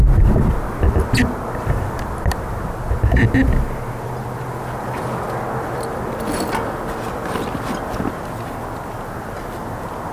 so hot. chinqi listens from yukikos roof. some workers return to homebase and JUST as the FIRE MONKEY hour draws to a close and the FIRE BIRD hour begins eka emerges from the office and we are done here!
28 June, 16:52